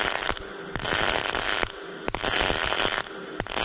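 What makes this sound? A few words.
welding arc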